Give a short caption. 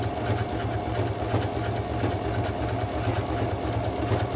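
Janome Memory Craft 14000 sewing machine running at a steady fast speed, stitching through a quilt binding.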